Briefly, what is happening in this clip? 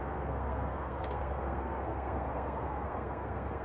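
Steady rushing background noise, with a few faint, high, short chirps of small birds.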